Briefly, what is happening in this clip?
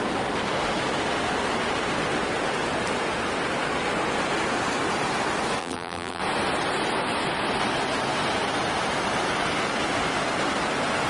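Ocean surf washing over a rocky shoreline: a steady rushing noise that swells slowly.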